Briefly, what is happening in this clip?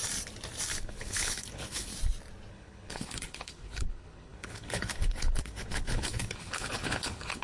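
Handling of pet-treat packaging: plastic and foil bags crinkling and rustling, freeze-dried pork treats and small dry kibble rattling into hard clear plastic boxes, with many sharp clicks and taps between.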